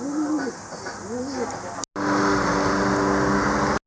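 A dove cooing: three arching coos about half a second apart. About two seconds in, the sound cuts to a steady hum.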